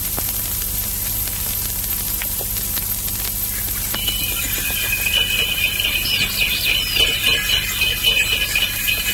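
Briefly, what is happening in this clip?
Steady hiss of an old 1930s optical film soundtrack.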